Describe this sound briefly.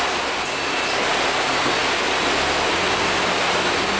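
Inside the lower deck of an Alexander Dennis Enviro 400 double-decker bus on the move: a steady, loud air-conditioning hiss fills the cabin, with the bus's engine and road noise rising and falling faintly underneath.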